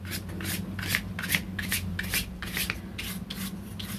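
Flat bristle paintbrush dragging thick Fresco Finish chalk paint across card in quick, short up-and-down strokes, a dry scratchy rasp about three or four times a second.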